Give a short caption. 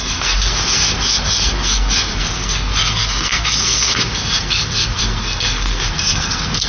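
A square sheet of origami paper being folded and creased by hand: faint rustling with many scattered crisp crackles as the folds are pressed.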